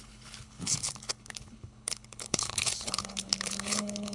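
Foil wrapper of a Pokémon TCG booster pack crinkling and tearing as hands rip it open. A low held hum from a voice sounds about three seconds in.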